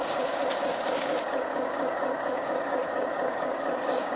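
A steady engine running at idle, with a couple of light knocks as pieces of split wood are set into a steel keg.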